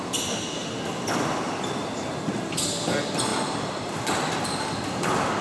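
Squash rally: a squash ball struck by the racquets and hitting the walls, a sharp crack about every second, with rubber shoe soles squeaking on the wooden court floor.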